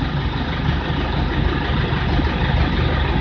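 Toyota Fortuner's turbo-diesel engine idling steadily with a low, even rumble.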